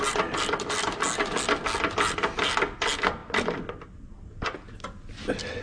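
Ratchet wrench clicking in quick strokes as bolts are tightened down, stopping about four seconds in, with a few lighter clicks after.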